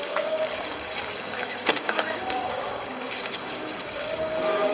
L'Aquila, Santa Maria Paganica - 2017-06-08 07-Pzza S.Maria Paganica